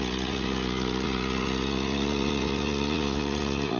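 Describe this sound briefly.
Small commuter motorcycle engine held at high revs in gear while its rear wheel spins in shallow river water in a burnout, with the hiss and splash of thrown-up water.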